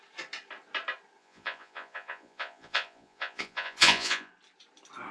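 Ratchet wrench clicking in short runs while loosening tight bolts on a Honda HS828 snowblower, a few clicks a second, with a louder metallic clatter about four seconds in.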